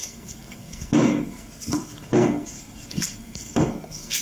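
Neapolitan playing cards being dealt onto a cloth-covered table: about six sharp slaps and taps, irregularly spaced, the loudest about one second and two and a half seconds in.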